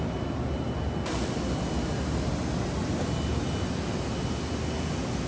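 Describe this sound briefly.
Steady hiss and hum of running machinery.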